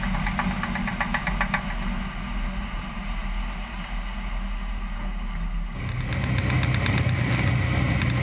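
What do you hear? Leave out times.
Pratt & Whitney R-985 radial engine of a DHC-2 Beaver floatplane running at power, heard first from outside over a rushing noise.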